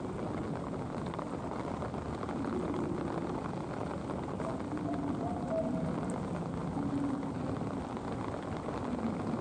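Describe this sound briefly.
Steady rain falling, an even hiss throughout.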